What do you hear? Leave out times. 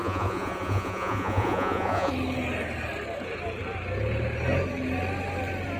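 JCB backhoe loader's diesel engine running as the machine pushes soil with its front bucket, the engine note stepping up and down several times as it works.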